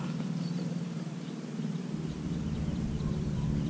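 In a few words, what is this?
engine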